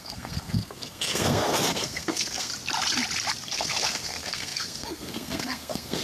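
Bare feet wading and squelching through shallow muddy water, with hands groping in it. There is a loud splashing rush about a second in, then scattered smaller splashes and sloshes. An insect chirps in a fast, regular pulse near the start and the end.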